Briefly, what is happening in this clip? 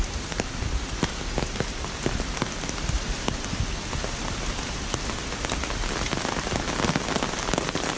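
Steady rain falling on leaves and paving.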